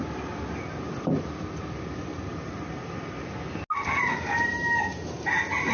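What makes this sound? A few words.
rooster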